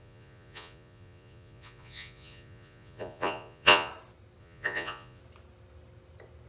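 Metal clinks and knocks as a steel shoulder plane body and its iron are handled and set down on a wooden bench: a light click about a second in, a quick cluster of knocks just before four seconds in (the loudest), and two more around five seconds.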